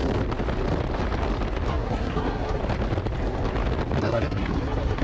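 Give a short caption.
Wind buffeting the microphone over the steady, low run of a Kawasaki STX-160 jet ski's four-stroke engine under way at speed.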